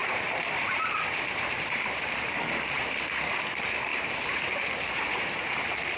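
Heavy rain falling steadily on paved ground and roofs: an even, dense hiss. Feet splash through the standing water on the pavement.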